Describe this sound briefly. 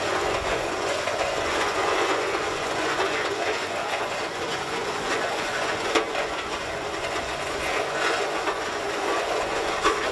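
Antique steel-wheeled steam traction engine running as it drives slowly over gravel: a steady mechanical clatter dotted with small clicks.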